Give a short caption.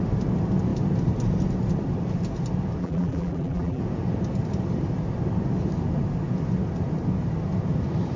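Steady low rumble of a car driving on an asphalt highway, heard from inside the cabin: engine and tyre road noise at cruising speed, with a few faint clicks.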